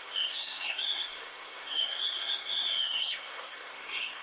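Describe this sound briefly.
Songbirds chirping and singing in quick, varied phrases throughout, over a steady rush of falling water.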